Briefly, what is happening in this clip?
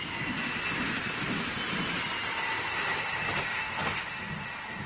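A train passing close by.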